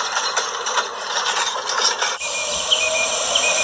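Large-scale model train cars rolling along metal track, their wheels rattling and clicking irregularly. About two and a half seconds in the sound changes abruptly to a steadier running hiss with faint squeaks.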